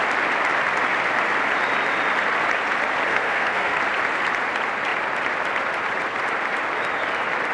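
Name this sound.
applause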